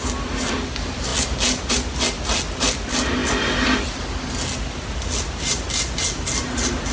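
Double-edge safety razor (Parker 69CR with a Voskhod blade) scraping through lathered stubble on the neck, an against-the-grain pass. It is a faint run of short, quick strokes with one longer scrape in the middle.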